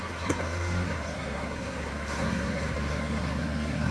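A steady low mechanical hum that grows a little louder about two seconds in, with one light click about half a second in.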